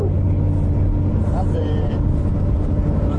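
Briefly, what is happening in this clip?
Steady low drone of a coach bus's engine and road noise, heard from inside the passenger cabin.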